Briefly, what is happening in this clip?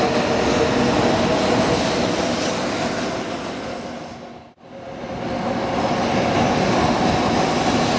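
Stadler KISS double-deck electric multiple-unit train running along the track: steady rolling rail noise with a faint hum, with wheel squeal and some clickety-clack.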